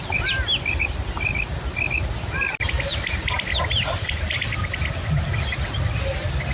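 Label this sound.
birds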